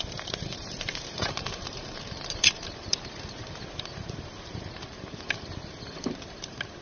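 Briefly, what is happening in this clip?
Wood campfire crackling: scattered sharp pops and ticks over a soft, steady hiss.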